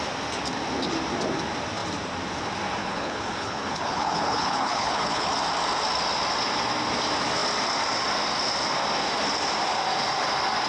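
Street traffic noise, growing louder about four seconds in as a vehicle's engine comes close and stays steady.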